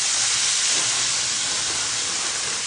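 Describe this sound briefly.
Frozen hash browns sizzling in hot oil in a pan.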